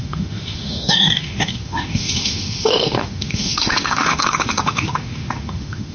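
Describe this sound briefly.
Hands and arms digging in thick wet mud and muddy water: short wet squelches at irregular intervals.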